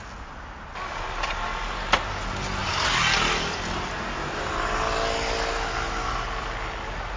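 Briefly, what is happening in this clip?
Street traffic: vehicles passing by, their noise swelling and fading several times, with a couple of sharp knocks.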